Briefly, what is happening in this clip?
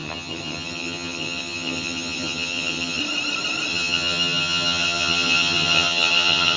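A train approaching on the line.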